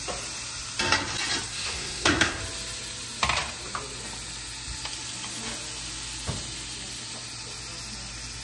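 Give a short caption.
Chopped onion and seasoning sizzling in a stainless steel stockpot as they are stirred with a metal spoon, which now and then scrapes and knocks against the pot.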